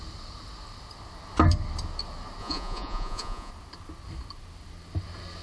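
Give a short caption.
Sharp clicks and light metallic ticks of hand tools against the engine's accessory drive belt and pulleys.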